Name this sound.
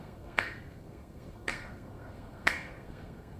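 finger snap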